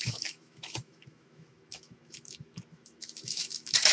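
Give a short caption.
Trading cards and card packs being handled: crinkling, rustling and short clicks.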